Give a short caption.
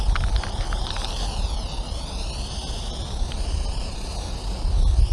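Aerosol spray-paint can hissing steadily as it lays broad strokes of paint, its hiss sweeping up and down as the can moves.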